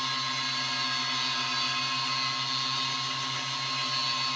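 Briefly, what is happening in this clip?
A 150-watt, 12–24 V mini wood lathe running steadily, its motor and drill chuck spinning a wooden spindle while a hand-held chisel scrapes and shaves the turning wood.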